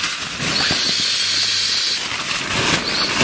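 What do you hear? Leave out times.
Air hissing through the valve of a Sea to Summit Ether Light XT sleeping pad as it is inflated.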